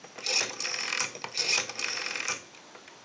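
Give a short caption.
Rotary dial of a Western Electric wooden wall telephone being wound and let go digit after digit. Each return of the dial gives a quick train of clicks as it pulses the number out to dial a call.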